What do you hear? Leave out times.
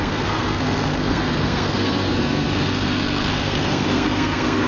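Onboard sound of a racing kart's flathead engine running hard under race conditions. Its pitch rises and falls a little with the throttle through the corners, over a steady rush of noise.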